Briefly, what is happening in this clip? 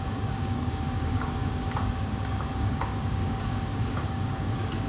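Steady low roar of a commercial kitchen's wok burners and extraction hood, with a steady whine above it and scattered light clicks of metal utensils against woks.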